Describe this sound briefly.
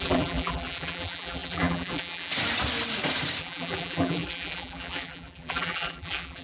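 Rustling and knocking from things being handled.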